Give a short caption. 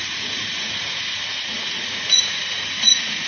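Toy quadcopter's small motors spinning its propellers while it sits on the ground, a steady high-pitched whir.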